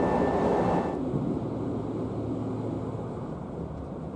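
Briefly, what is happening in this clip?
Running noise of a Kintetsu 16200 series electric train heard inside its passenger cabin: a steady rumble of wheels on track.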